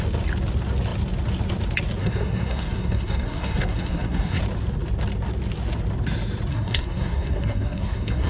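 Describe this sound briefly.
Steady low hum inside a car cabin, with scattered light ticks and clicks throughout.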